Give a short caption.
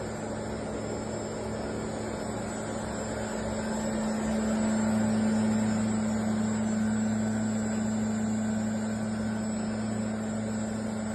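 BSP-350 air classifier mill running steadily while grinding soft stone into powder.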